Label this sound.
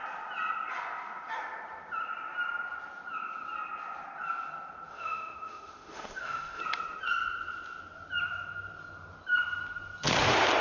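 hound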